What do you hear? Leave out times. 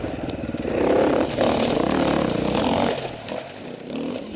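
KTM 450 XC-F dirt bike's single-cylinder four-stroke engine revving up and down as it is ridden hard around the track.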